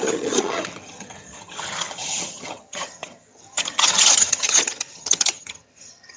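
Cardboard box being opened and handled, then a clear plastic packaging bag crinkling in a run of sharp crackles as the wrapped parts and cable are lifted out, starting about three and a half seconds in.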